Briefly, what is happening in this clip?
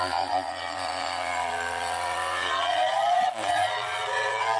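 Two-stroke chainsaw cutting into a large tree trunk, its engine pitch sagging and recovering under load.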